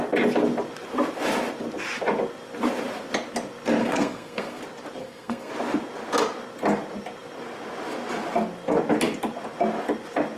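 Triumph Spitfire door window winder being cranked by hand, the glass sliding in its channels with irregular clunks, clicks and scrapes from the regulator mechanism.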